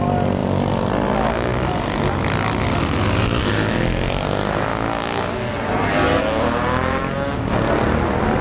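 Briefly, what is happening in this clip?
Classic 500 cc racing motorcycles passing at speed under hard acceleration, one after another, their open exhausts loud. The engine note of each bike drops in pitch as it goes by.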